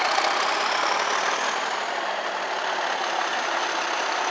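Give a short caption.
Slow-moving train with a Class 37 diesel-electric locomotive working, its engine running under power.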